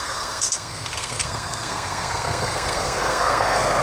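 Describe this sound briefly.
A passing aircraft.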